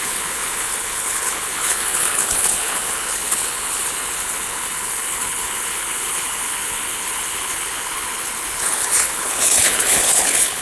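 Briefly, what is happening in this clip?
High-pressure water jet from a pressure-washer gun hissing steadily as it blasts across grass and bare soil.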